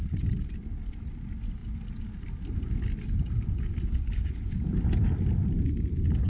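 Mountain bike riding downhill, heard through a body-mounted action camera: a low rumble of wind and tyre noise with scattered clicks and clatter from the bike. It grows louder about halfway through as the tyres roll onto wooden boardwalk slats.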